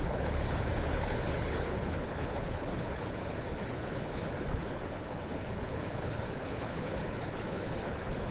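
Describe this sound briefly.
Steady rush of falling water, an even hiss and roar with no distinct events.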